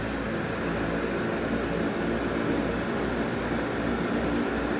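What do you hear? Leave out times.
Seaplane engines running at takeoff power, heard from inside the cabin.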